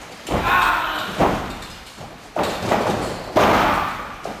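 Wrestlers' bodies slamming onto the wrestling ring's mat, about four heavy thuds, each ringing on with the echo of a large hall.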